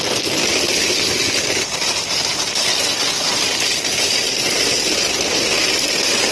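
Steady rustling and scuffing of a handheld phone moving while its holder walks, with one sharp click about a second in.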